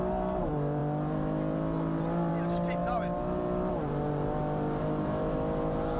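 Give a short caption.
Tuned BMW M2 Competition's twin-turbo 3.0-litre straight-six, fitted with upgraded TTE turbos for about 710 hp, heard from inside the cabin under full throttle. The engine pitch climbs through each gear, with three upshifts where it drops sharply before climbing again. After the third shift the engine eases off as the driver lifts.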